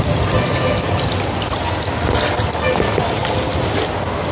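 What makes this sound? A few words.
tap water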